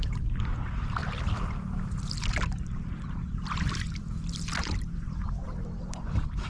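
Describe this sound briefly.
Oars of an inflatable dinghy being rowed through calm water.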